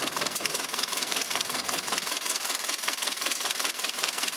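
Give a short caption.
Cut-away Ford Model A four-cylinder flathead engine running steadily, with a rapid, even mechanical clatter.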